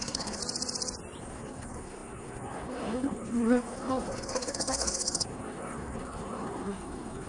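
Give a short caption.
Summer meadow insects.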